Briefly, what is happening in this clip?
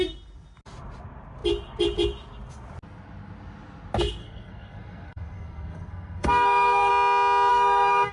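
Toyota car horns sounded one car after another: a run of short toots.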